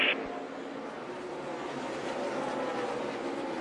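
NASCAR Cup stock cars' pushrod V8 engines running at speed on track, a steady engine drone in which several engine notes overlap.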